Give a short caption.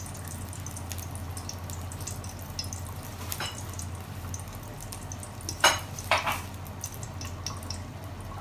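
Melted desi ghee faintly sizzling and crackling in a nonstick frying pan, over a steady low hum.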